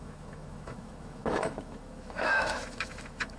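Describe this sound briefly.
Ratchet wrench and socket clicking and clinking in short, irregular spells while the mounting bolts of a Prius inverter water pump are worked loose.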